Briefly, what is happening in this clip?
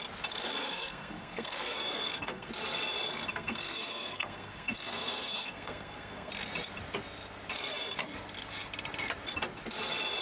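Sailboat cockpit winch being cranked to haul in a line.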